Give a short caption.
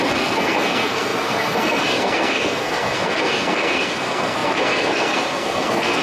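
Odakyu electric commuter train moving through the station.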